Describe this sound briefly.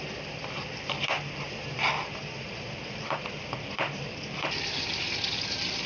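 Chef's knife slicing a carrot on a plastic cutting board.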